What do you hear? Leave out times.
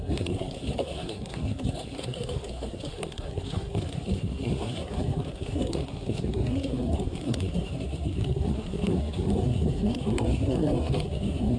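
Mountain bike riding fast over a dirt track and forest trail: wind rushing on the microphone and tyres rumbling, with a few sharp clicks and rattles from the bike.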